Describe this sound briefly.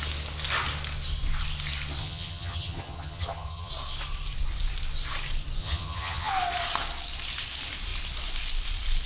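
Outdoor rural ambience: birds chirping, a steady low hum, and scattered light crackles and knocks.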